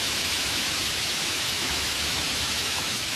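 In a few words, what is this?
falling water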